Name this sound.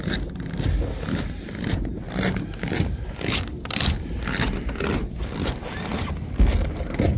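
footsteps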